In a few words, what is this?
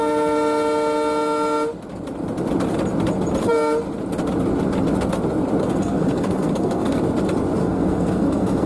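locomotive horn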